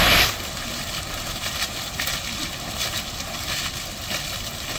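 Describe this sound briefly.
Plaza fountain's water jets splashing onto the stone basin, a steady hiss that grows quieter as the jets shrink.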